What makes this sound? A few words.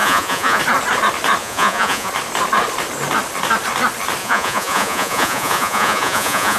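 poultry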